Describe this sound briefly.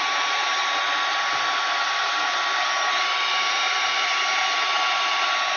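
Hand-held hair dryer blowing steadily on one setting, a rush of air with a thin constant whine, drying wet paint on a canvas.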